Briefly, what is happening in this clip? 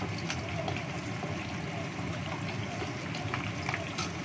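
Chicken wings in a tapioca-flour coating deep-frying in hot oil in a small saucepan: a steady bubbling sizzle.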